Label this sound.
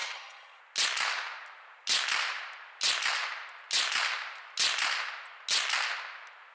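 rifle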